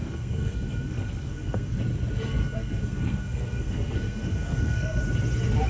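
Hakone Tozan Railway Moha 1 electric railcar running, heard from inside the car: a steady low rumble of wheels and running gear under a constant high tone, with a few short, faint squeaks.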